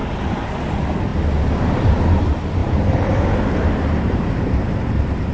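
A motor vehicle driving past, its engine and road noise swelling from about a second in and easing off near the end, over a low steady rumble.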